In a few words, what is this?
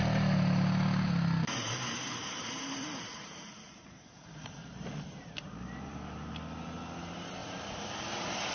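vehicle engine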